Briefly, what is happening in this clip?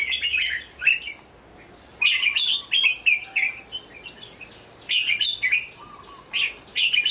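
Red-whiskered bulbul singing short bursts of quick chirpy phrases again and again, with brief pauses between.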